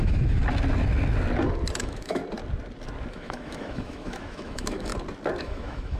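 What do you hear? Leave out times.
Mountain bike being ridden along a dirt trail: tyres rolling with the frame and parts rattling and knocking over bumps, and wind buffeting the microphone.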